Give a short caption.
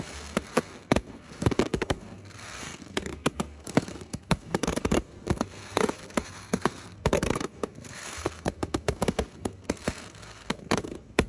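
Fireworks going off.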